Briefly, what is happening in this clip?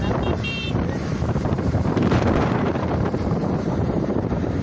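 Wind buffeting the microphone on a moving motorcycle, over the motorcycle's engine and the surrounding road traffic.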